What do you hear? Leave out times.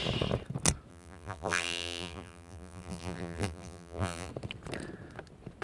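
Small hard-plastic action-figure parts being worked by hand: short scraping, rustling passages and a few sharp clicks as pieces are pressed and pulled at their joints.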